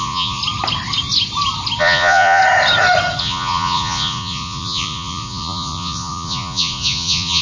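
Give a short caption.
Birds chirping repeatedly throughout.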